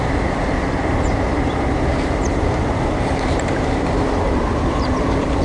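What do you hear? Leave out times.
Steady low rumble with a faint, even hum and a few faint high ticks.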